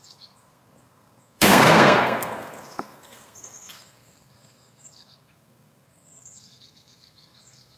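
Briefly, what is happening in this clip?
Three shots from a Marlin 1895SS .45-70 Government lever-action rifle, each a sharp report with a trailing echo.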